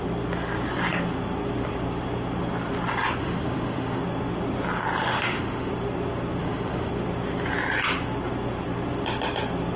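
A kitchen knife cutting through basbousa in a metal baking tray, the blade giving a short scrape against the tray every couple of seconds, with a few quick clicks near the end. A steady low hum runs underneath.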